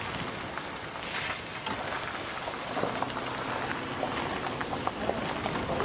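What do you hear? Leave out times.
A vehicle driving over a gravel road: a steady rush of road and wind noise with many small crackles, and wind buffeting the microphone.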